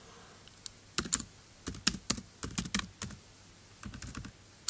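Keys of a computer keyboard being typed, a run of quick, irregular clicks beginning about a second in.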